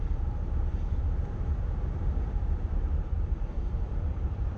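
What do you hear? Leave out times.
Cessna 172's piston engine and propeller droning steadily in flight, with a constant rush of wind noise over it.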